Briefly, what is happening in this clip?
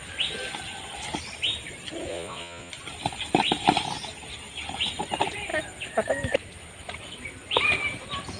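Blue nylon mesh net rustling and crackling as wood apple pulp is squeezed and worked through it over a steel bowl to strain out the seeds, with a few faint bird chirps.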